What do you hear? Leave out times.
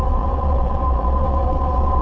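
Road and engine noise of a moving car heard from inside the cabin: a steady low rumble with a few steady humming tones that drift slightly in pitch.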